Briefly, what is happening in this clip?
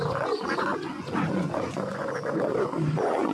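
Leopards growling in three long bouts, the calls of a mating pair.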